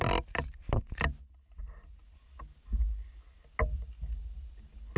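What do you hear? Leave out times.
Paddling a skin-on-frame canoe.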